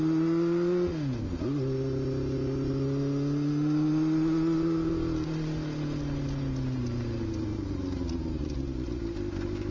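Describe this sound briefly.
Yamaha FZR400's inline-four engine pulling on the move.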